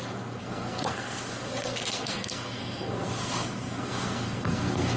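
Steady low hum of room tone in a small room, with a few scattered knocks and clicks: a sharp knock about a second in, some light clicks around two seconds, and two more knocks near the end.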